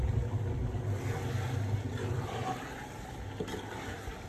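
Spoon stirring wet chicken and masala in an aluminium pot, with a sharp knock against the metal about three and a half seconds in, over a steady low hum.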